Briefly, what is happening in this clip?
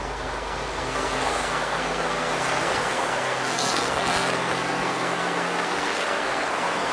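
Steady rush of river current.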